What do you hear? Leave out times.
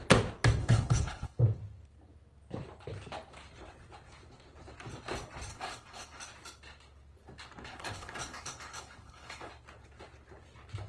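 Leather saddle seat being worked by hand.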